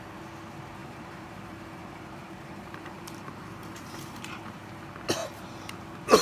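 A person coughs near the end, once lightly and then more loudly, over a steady background hum with a few faint clicks.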